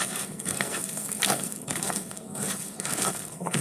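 A hand squeezing and rubbing sliced bitter melon with coarse salt in a plastic colander: a continuous gritty, crunchy rustle that swells and eases with each squeeze. This is the salt being worked in to draw out the melon's bitter sap.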